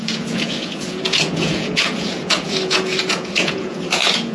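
Scissors cutting out a paper sewing pattern: a run of a dozen or so crisp, irregular snips.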